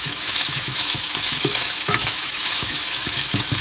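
Egg sizzling in hot lard in a frying pan while a spatula stirs and chops it, with a steady hiss broken by irregular light scrapes and taps of the spatula on the pan. The egg is being stir-fried until broken up and dry so the rice will not stick.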